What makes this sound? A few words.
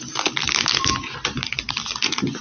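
card pack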